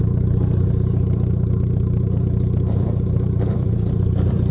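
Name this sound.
car engine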